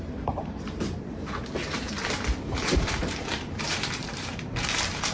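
Rustling and crinkling of bandage and dressing materials being handled over an exam table, with a sharp click about half a second in and a low thump about three seconds in.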